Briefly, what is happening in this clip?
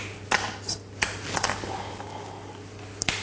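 A bar of 55% dark chocolate being snapped into small pieces by hand: a series of short, sharp snaps, irregularly spaced, over a low steady hum.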